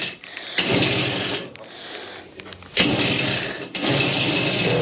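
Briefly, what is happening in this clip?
Simson S50N moped's 50 cc two-stroke single-cylinder engine being kick-started with a freshly reassembled carburettor: three short bursts as it is kicked over.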